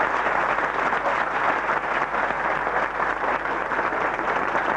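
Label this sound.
audience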